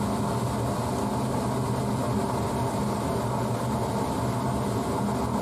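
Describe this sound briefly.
Steady rushing noise of a lit Bunsen burner flame heating a test tube, with the fume hood's ventilation running under it; a couple of faint clicks.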